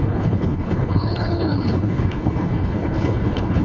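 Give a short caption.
Steady road and engine noise inside a moving car's cabin.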